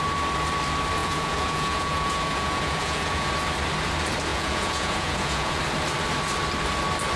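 Steady background hiss and hum with a faint constant high whine. Over it come a few soft clicks and scrapes from a silicone spatula stirring chili and hot dog pieces in a glass baking dish.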